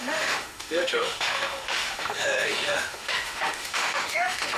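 Cutlery and metal baking ware clattering and scraping at a kitchen counter, in irregular knocks with several short, high, sliding tones over them.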